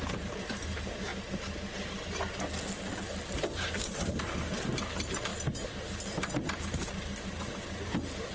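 Fishing boat's engine idling with a steady low hum, with a few sharp knocks on deck partway through.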